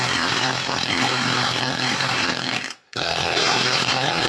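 Cordless power tool running steadily at a copper boat nail, cutting it back over its rove. It cuts out sharply about three seconds in, starts again a moment later, and stops near the end.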